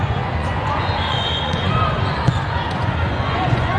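Volleyball hall din: a steady babble of many voices across the courts, with a few sharp volleyball bounces and short sneaker squeaks on the court floor.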